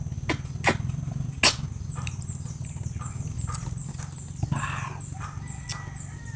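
Sharp wet clicks and smacks of a mouth sucking and chewing wild yellow passion fruit pulp and seeds, with a short slurp about five seconds in, over a steady low hum and a quick run of high, repeated chirps.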